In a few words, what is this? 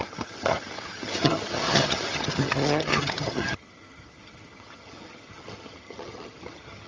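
voices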